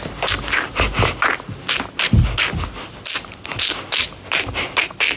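Irregular rustling and scraping, several short noises a second, from a phone being handled and swung around as it films.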